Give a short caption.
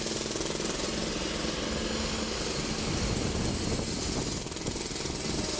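Wirtgen slipform concrete paver's diesel engine running close by: a loud, steady, fast rattling drone with a steady high hiss above it.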